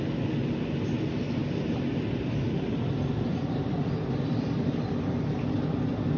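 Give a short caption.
Steady low mechanical hum of an aeration air pump running the fry tank's sponge filter.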